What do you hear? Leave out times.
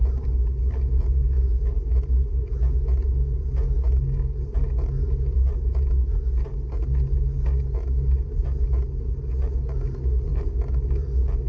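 Steady low rumble of wind and road vibration on the microphone of a camera riding along on a road bike during a climb, with many small clicks and ticks scattered through it.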